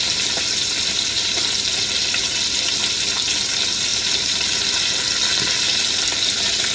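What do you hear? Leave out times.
Chicken pieces sizzling steadily as they brown, searing on one side in a 6-quart enameled cast iron Dutch oven.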